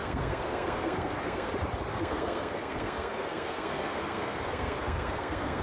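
Ocean surf washing steadily onto a sandy beach, with wind rumbling on the microphone.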